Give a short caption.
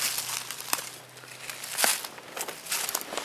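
Footsteps crunching through dry fallen leaves, uneven and irregular.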